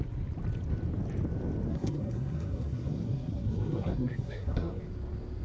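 Steady wind rumble buffeting an action camera's microphone on open water, with brief faint voices about three and a half seconds in.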